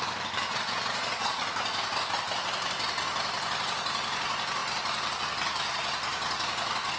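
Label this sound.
motorcycle engine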